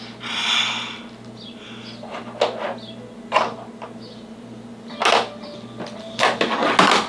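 Plastic play-dough tools knocking and clacking against a tabletop: a scattered series of sharp knocks, louder and closer together in the second half. A short soft hiss comes about half a second in.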